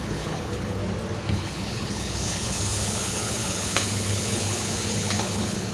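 A spoon stirring gram-flour batter in a metal bowl, giving a few faint clicks against the bowl, over a steady background hum and hiss.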